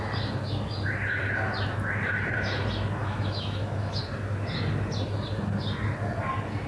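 Small birds chirping in the background, short high chirps a few times a second, over a low steady hum.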